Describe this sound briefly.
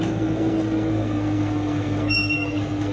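SNCF X 2800 diesel railcar pulling out with its trailers.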